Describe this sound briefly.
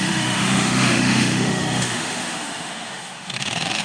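Engine of a six-wheeled amphibious ATV running steadily as it drives through water.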